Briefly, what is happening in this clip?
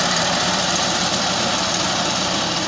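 Loud, steady running of a John Deere tractor's diesel engine driving a front-mounted paddy reaper as it cuts standing rice.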